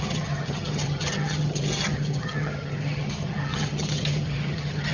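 Two puppies play-fighting: scuffling with scattered small clicks and a few faint squeaky yips, over a steady low hum.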